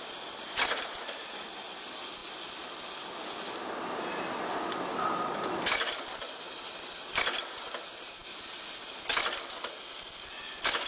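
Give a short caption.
Rivet setting machine pressing rivets into a leather piece.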